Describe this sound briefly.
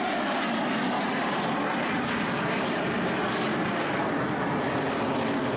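Gloster Meteor T7's twin Rolls-Royce Derwent turbojets roaring at takeoff power.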